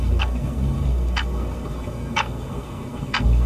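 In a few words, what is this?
clock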